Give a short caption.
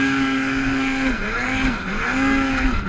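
Arctic Cat M8 snowmobile's turbocharged two-stroke engine revving up and down in quick repeated throttle blips, with a few longer held runs at steady revs.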